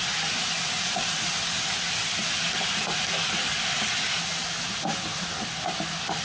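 Carrots and onion frying in oil in a frying pan, sizzling steadily while they cook down, with a few light taps in the second half.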